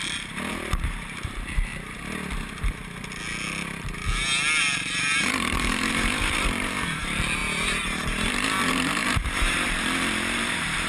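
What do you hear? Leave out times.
Dirt bike engine, heard from the rider's helmet, revving up and dropping back again and again as it rides a dirt track, with a few sharp knocks along the way.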